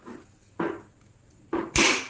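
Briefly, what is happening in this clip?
Big wire cutters snipping through a steel fish hook: a few soft clicks and handling rustles.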